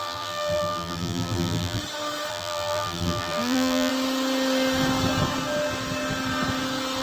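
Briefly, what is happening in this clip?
CNC router carving a wooden door panel: a steady cutting noise of the router spindle milling the wood, with machine tones that switch on and off in short stretches as the machine moves.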